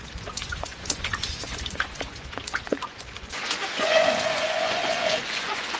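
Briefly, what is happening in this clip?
Scattered light ticks and clicks over a faint hiss.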